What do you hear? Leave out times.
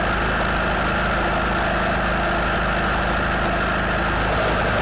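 Vehicle engine running steadily at motorway cruising speed, with a constant drone of road and wind noise.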